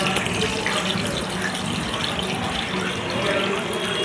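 Sugar water poured in a steady trickle from a steel pot through a small plastic strainer onto a plate of wheat flour.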